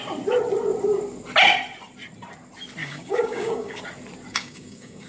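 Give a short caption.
Confined dogs barking in a string of sharp barks.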